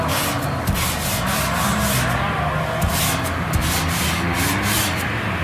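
Homemade graffiti mop's felt tip rubbing across galvanized sheet metal in repeated drawing strokes, over a low steady hum.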